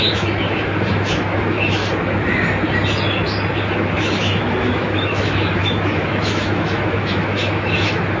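Scattered short, high chirps, about one every second, over a steady background hiss.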